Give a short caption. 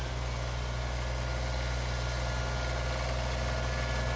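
Kubota BX2822A sub-compact tractor's three-cylinder diesel engine running steadily as it pushes its front-mounted snowblower through snow.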